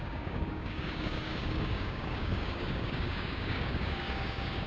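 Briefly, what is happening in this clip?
Ford Fiesta ST driving at steady speed: a continuous rush of tyre, road and wind noise, with wind buffeting the camera microphone.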